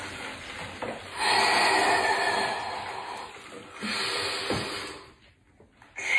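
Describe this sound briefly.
A man breathing hard in an ice bath, three long, forceful breaths blown out through pursed lips as he endures the cold water, the first the loudest.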